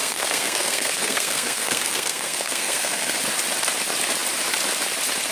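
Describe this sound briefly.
Heavy rain falling steadily on plastic tarpaulin shelters: a dense, even hiss with fine patter of drops.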